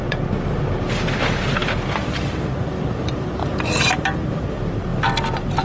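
Aluminium cans clinking and scraping against a metal crucible as they are dropped in and pushed down with a steel rod, with a cluster of clatters about three and a half seconds in. Under it, the steady low noise of the sawdust furnace's fire driven by two blower fans.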